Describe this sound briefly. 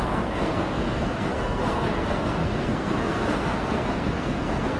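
Alstom R160 New York subway train running through an underground station: steady, loud noise of the train on the rails.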